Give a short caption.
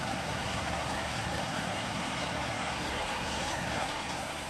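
Wood-Mizer LT50 hydraulic sawmill running, its engine steady under load while the band saw cuts through the log with a hiss.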